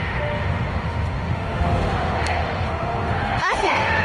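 Steady low rumble of the background noise in a large indoor sports hall, with a brief voice near the end.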